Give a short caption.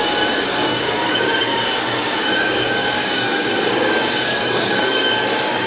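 Long-reach electric wall sanders with dust-extraction hoses running on a putty-coated ceiling.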